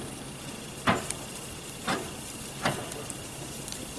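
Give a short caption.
Irregular clicks, taps and scrapes of a metal fork and a plastic container against the smoker's cooking grate as beef ribs are laid on it.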